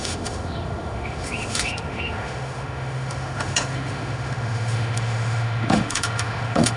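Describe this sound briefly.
A hi-lift farm jack being worked to drive a log onto a scrap-metal splitting wedge: irregular sharp clicks and knocks from the jack, with the wet red oak cracking and splitting as it is forced apart.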